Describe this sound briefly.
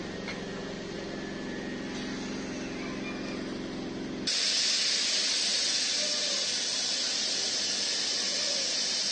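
Suburban EMU local train drawing to a stop at the platform: a low steady hum.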